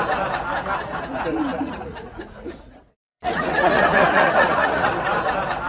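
Group laughter in two long stretches, cut by a short silence about two and a half seconds in, fading out near the end.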